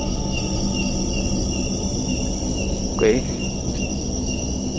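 Night insects, crickets among them: a steady high-pitched trill with a regular chirp repeating under it.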